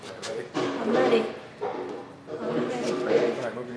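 Laughter and squealing from people's voices, in several bursts, with some unclear talk mixed in.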